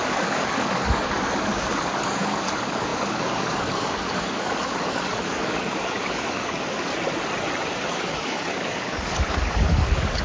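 Shallow river running over rocks and through small riffles: a steady rush of water. About nine and a half seconds in, a second or so of louder low rumbling cuts in over it.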